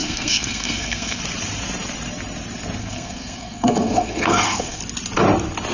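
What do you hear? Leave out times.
Spatula tapping and scraping on a tawa as a flatbread is pressed and turned while it fries in a little oil, over a faint sizzle. A handful of scattered knocks.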